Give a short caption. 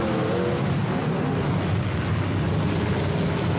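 Several demolition derby cars' engines running and revving together in a loud, continuous din, the pitch rising and falling as drivers throttle up to ram one another.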